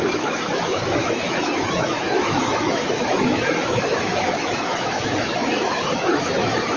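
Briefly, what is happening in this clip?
Steady rushing of a shallow, rocky river, an even noise without breaks.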